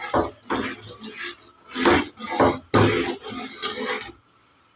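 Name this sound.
spoon and pot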